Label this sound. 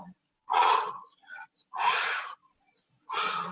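breathing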